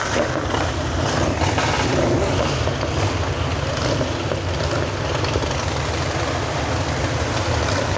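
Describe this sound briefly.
A group of motorcycles, cruisers and sport bikes, heading out together behind a sheriff's SUV: engines running and pulling away.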